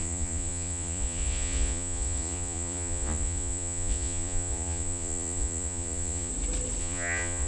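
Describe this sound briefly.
Insects droning steadily in a single high-pitched tone throughout.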